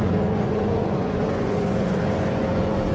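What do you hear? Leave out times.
Motorboat engine running steadily under way, a constant hum over the rush of wind and water.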